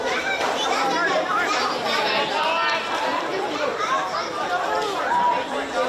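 Indistinct chatter of several voices talking over one another, with no one voice standing out.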